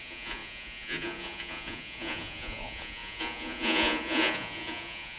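Corrugated vacuum hose being worked inside an oil furnace's heat exchanger, clattering and scraping against the sheet metal as the soot is vacuumed out. There are two louder scrapes about three and a half seconds in.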